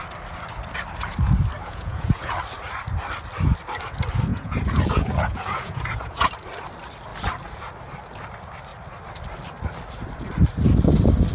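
Dogs, a young Rhodesian Ridgeback among them, playing together, with patter and scuffling of paws and brief dog vocalisations on and off. A loud low rumbling comes in near the end.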